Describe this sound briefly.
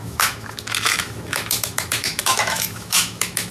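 Small clear plastic bag crinkling and rustling as it is handled, in many short, sharp crackles, with a few brief voice sounds in between.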